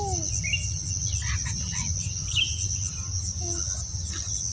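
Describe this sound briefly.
A steady, high, rapidly pulsing insect chorus.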